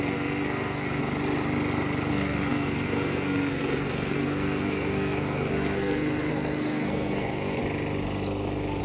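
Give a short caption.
Gasoline walk-behind lawn mower engine running steadily at a constant pitch.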